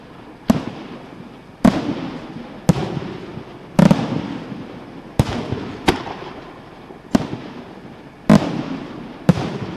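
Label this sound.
fireworks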